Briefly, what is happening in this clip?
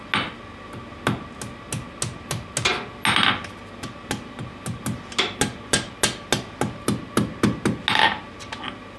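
Hand hammer forging a red-hot iron bar on an anvil.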